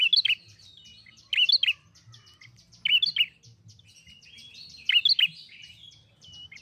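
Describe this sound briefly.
Prenjak calling.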